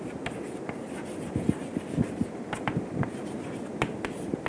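Chalk writing on a chalkboard: faint, irregular taps and short scrapes as the chalk forms letters.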